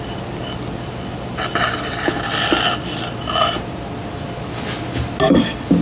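Metal offset spatula spreading and smoothing soft chocolate whipped cream on a cake, a soft, uneven scraping for about two seconds. Near the end there is one sharp clink, then a lighter knock.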